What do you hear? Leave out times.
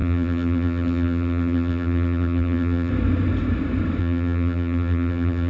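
Steady drone of an aircraft in flight heard inside the cockpit: engine and airflow noise with a constant low hum.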